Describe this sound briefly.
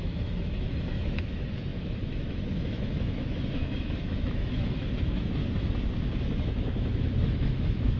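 Double-stack intermodal freight cars rolling past on the main line: a steady, continuous rumble of steel wheels on rail.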